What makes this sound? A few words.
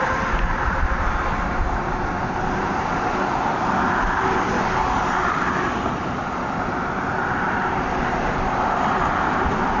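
vehicle noise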